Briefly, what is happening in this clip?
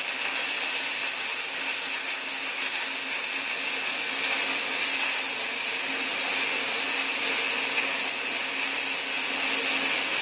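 Short-circuit MIG welding arc of a Boa308i bore welder (.035 wire at 17.6 V), burning inside a small bore as a steady, dense crackle with a steady low hum beneath it.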